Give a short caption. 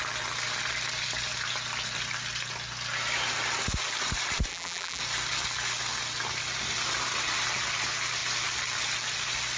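Raw chicken breasts, freshly laid in, sizzling in hot olive oil in a stainless steel frying pan: a steady frying hiss.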